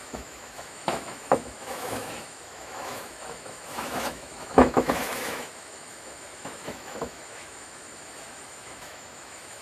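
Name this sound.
bamboo poles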